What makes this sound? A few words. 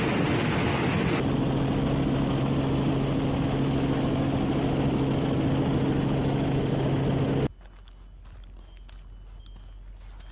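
wind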